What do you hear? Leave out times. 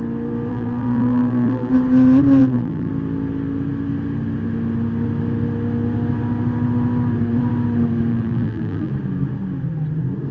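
Honda S2000's four-cylinder VTEC engine heard from inside the cabin under racing load, its pitch rising and falling as the revs climb and drop through the gears. Three louder surges stand out, the revs climbing high before falling away.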